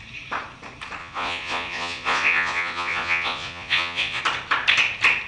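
Small audience clapping. The clapping starts about half a second in, grows over the next second, then keeps up.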